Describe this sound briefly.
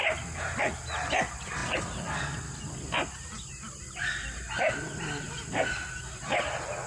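A large flock of free-ranging chickens clucking and calling while they forage.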